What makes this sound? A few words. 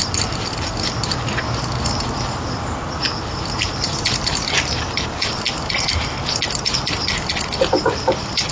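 carburetor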